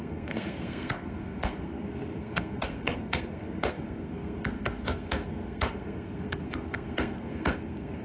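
Hands working close to a phone's microphone: a run of sharp, irregular clicks and taps, about two or three a second, starting about half a second in.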